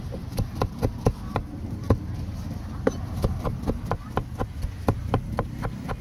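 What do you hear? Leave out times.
Meat cleaver chopping crispy grilled pork on a thick wooden chopping block.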